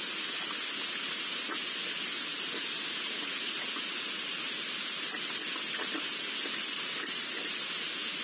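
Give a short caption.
Wild boar drinking and rooting at the edge of a pool: scattered small wet clicks and splashes over a steady hiss.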